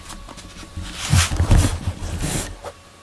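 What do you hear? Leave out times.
Handling noise of a camera being picked up and moved: rustling and rubbing against the microphone.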